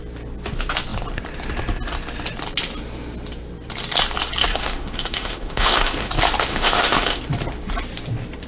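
Foil wrapper of a Leaf Draft Football card pack crinkling and tearing as it is handled and ripped open by hand, loudest in two spells about four and six seconds in.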